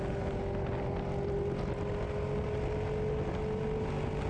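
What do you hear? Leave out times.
Ducati Streetfighter 848's L-twin engine running at a steady cruise, its tone creeping slightly higher, under a constant rush of wind noise.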